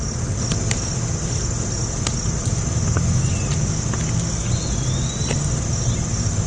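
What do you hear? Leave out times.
Steady high-pitched chirring of insects in the grass, with a low rumble underneath and a few faint clicks.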